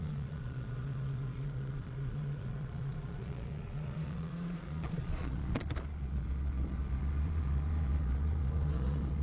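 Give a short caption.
2020 Polaris 850 Pro RMK snowmobile's two-stroke twin engine running under way, its note rising and falling with the throttle.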